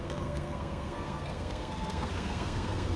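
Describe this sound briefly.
Street traffic.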